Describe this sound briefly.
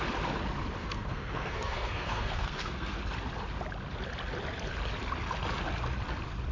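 Wind rumble and sea-water hiss on light spinning tackle mid-fight.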